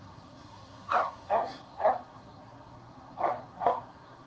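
Belgian Malinois barking at a man with a bite sleeve during attack training: three sharp barks about a second in, then two more a little past three seconds.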